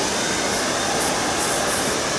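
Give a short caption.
Hair-styling noise: a steady whooshing blower sound from hair dryers in use.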